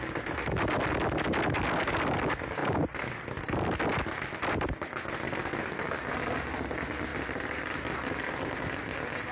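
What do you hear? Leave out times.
Firecrackers going off in a rapid, continuous crackle of bangs.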